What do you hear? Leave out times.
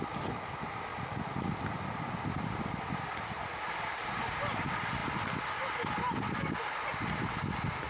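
Wind buffeting the microphone in gusty low rumbles over a faint steady hum.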